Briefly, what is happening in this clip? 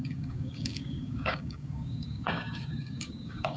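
A metal spoon lightly tapping and scraping against a stainless steel bowl while butter is scooped onto powdered sugar: faint scattered clicks, a few with a short ringing note, over a low steady hum.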